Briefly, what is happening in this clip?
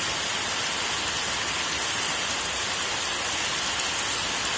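Steady rain falling, a constant even hiss with the odd louder drop tick.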